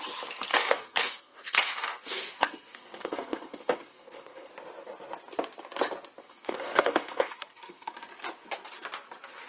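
Stiff cardboard of a smartphone box being worked open by hand: irregular crackling, scraping and tapping as the snug lid is pried and slid off.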